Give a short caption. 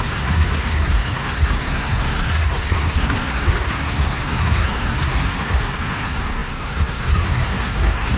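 Heavy rain pelting the open sea surface: a dense, steady hiss with a low rumble underneath.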